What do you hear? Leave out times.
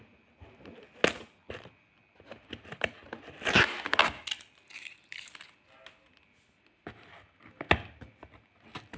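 Cardboard shipping box being torn open by hand: irregular cracks, scrapes and rips of cardboard and packing tape.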